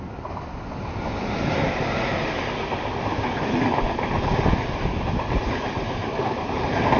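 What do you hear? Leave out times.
Electric-locomotive-hauled intercity passenger train passing through a station at speed: a rush of wheels on rail and rattling coaches builds, peaks, and fades away.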